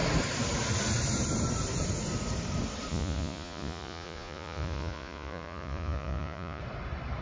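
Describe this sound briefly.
Jet engine noise from aircraft flying low on landing approach.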